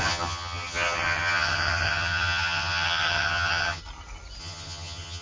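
Tasmanian devil growling: a long growl that breaks off about four seconds in and starts again near the end, over a steady low rumble.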